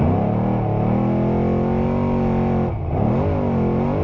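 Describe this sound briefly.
A 900-horsepower Trophy Truck engine heard from inside the cab at race pace, revving hard and holding high revs.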